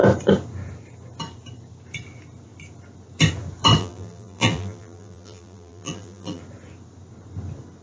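Close-miked eating sounds: a fork clinking and scraping on a plate, with chewing. They come as about a dozen short, irregular clicks and taps, the loudest near the start and around three and a half to four and a half seconds in.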